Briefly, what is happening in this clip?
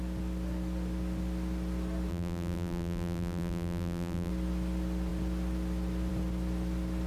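Steady electrical mains hum with a low buzz and a few overtones, over faint hiss, slowly growing louder.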